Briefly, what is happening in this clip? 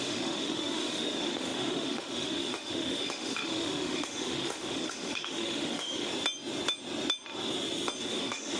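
Hand hammer striking red-hot rasp steel on an anvil.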